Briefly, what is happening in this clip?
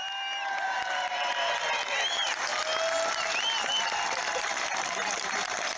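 A large outdoor crowd applauding and cheering, with whoops and shouts over the clapping.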